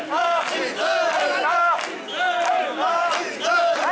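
Mikoshi bearers chanting in unison as they carry the portable shrine, a loud shouted call repeated two to three times a second, with many men's voices overlapping.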